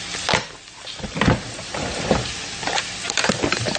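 Several sharp knocks and clicks at irregular intervals from handling things on a kitchen counter, the loudest about half a second in.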